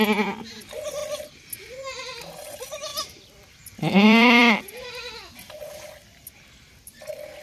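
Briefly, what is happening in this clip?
Goats bleating.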